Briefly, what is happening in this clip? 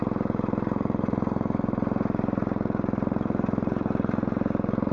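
Small petrol engine of a walk-behind motor hoe running steadily at low throttle, its rotary tines working the soil. The throttle is kept low so the tines turn slowly and don't bury the beet seedlings.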